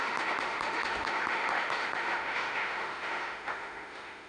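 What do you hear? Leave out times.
Audience applause.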